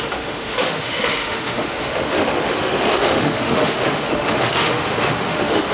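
Passenger train rolling along the track, heard from aboard: a steady rumble and rush of wheels on rail with irregular clicks and clacks.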